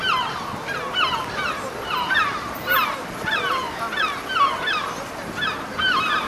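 Gulls calling over and over, a run of short, yelping calls about two a second, some overlapping, over a steady outdoor background hum.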